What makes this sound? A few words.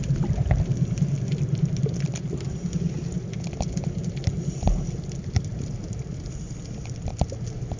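scuba bubbles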